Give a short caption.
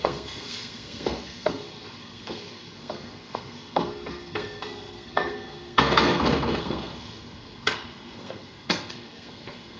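Wooden spatula stirring chicken pieces in a metal wok, with repeated knocks and scrapes against the pan over the sizzle of frying.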